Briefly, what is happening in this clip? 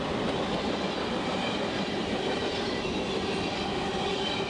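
Norfolk Southern freight train passing close by.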